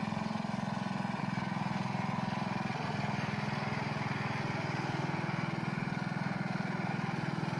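Riding lawn tractor's small engine running steadily as the tractor drives up a wooden ramp.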